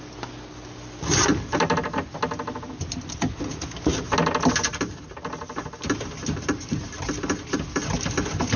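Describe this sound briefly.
Hands and a tool working a new drain solenoid onto its metal bracket under a GE dishwasher: irregular clicks, taps and scraping of plastic and metal, in several short clusters.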